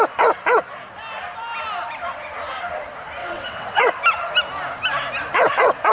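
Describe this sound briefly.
Leashed boar-hunting dogs barking in quick runs of sharp barks.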